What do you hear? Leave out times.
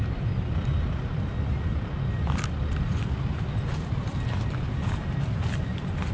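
Steady low outdoor rumble with no clear single source.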